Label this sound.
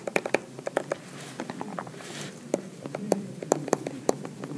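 writing on touchscreen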